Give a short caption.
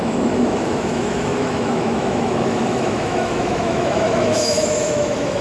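LA Metro Red Line subway train pulling into an underground station and braking, with loud running noise of wheels on rail.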